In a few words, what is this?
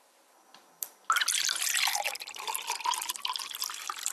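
pouring drink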